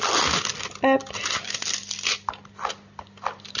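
Clear plastic film on a pencil box crinkling as it is handled: a loud burst of crinkling in the first second, then scattered smaller crackles.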